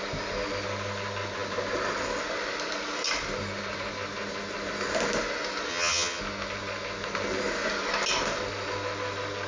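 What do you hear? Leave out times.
Electric hand mixer running, its beaters churning a thick mixture in a stainless steel bowl, with the motor hum dropping out briefly now and then.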